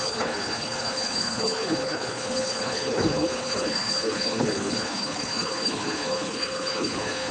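Bagless upright vacuum cleaner running on a carpet runner: a steady high whine whose pitch dips briefly a few times as it works the carpet.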